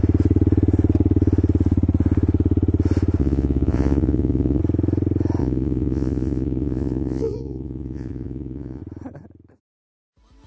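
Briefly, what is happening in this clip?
Stomp 125 pit bike's single-cylinder four-stroke engine running while ridden.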